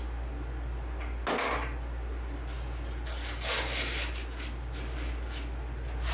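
A hot glue gun is set down on a wooden worktable with a single loud clunk about a second in. Softer handling knocks follow as a small foam pumpkin is pressed into place, over a steady low hum.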